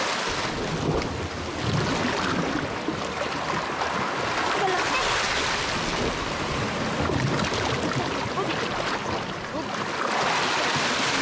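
Sea waves washing against a rocky shoreline, swelling in surges near the start, around the middle and again near the end.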